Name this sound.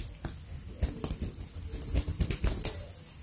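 cat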